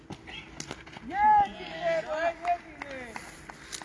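Cricket players shouting across an open ground: drawn-out, high-pitched calls about a second in that run on for about two seconds, with a few short sharp knocks among them.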